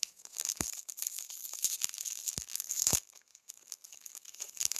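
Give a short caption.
Foil-lined Pokémon booster pack wrapper being torn open and crinkled.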